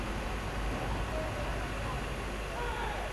Soundscapes > Urban
Recorded a bus stop on a busy street during the day in Wood Green, London. Useful for street ambiences, busy streets and bus stops. Recorded with Reynolds 2nd Order Ambisonics microphone, the audio file has 9 tracks, already encoded into B-Format Ambisonics. Can be encoded into binaural format.